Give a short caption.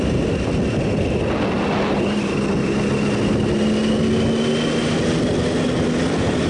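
Triumph Sprint ST 1050's three-cylinder engine running at road speed under a heavy, steady rush of wind and road noise.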